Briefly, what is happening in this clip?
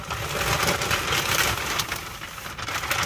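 Plastic mailer bag crinkling and rustling as a folded jacket is pulled out of it, with quick, irregular crackles throughout.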